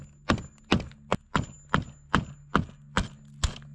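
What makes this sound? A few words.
hammer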